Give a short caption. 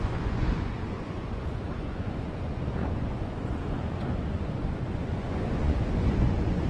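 Ocean surf breaking and churning against the foot of a rocky cliff, a steady rushing wash, with wind buffeting the microphone.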